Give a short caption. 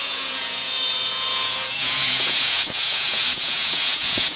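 Handheld electric angle grinder with a thin cutting disc cutting through a metal bar. The motor's whine dips in pitch as the disc bites and rises again as it eases off.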